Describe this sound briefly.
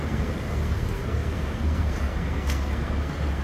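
City street background: a steady low rumble of road traffic, with a couple of short sharp clicks.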